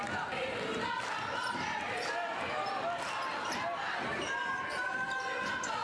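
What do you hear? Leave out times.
Basketball game sounds in a gymnasium: a ball bouncing on the hardwood court, with shouting voices from the bench and crowd.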